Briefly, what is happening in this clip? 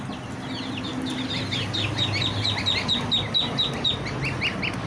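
Goslings and ducklings peeping.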